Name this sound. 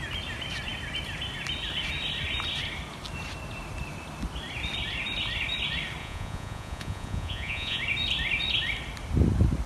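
bird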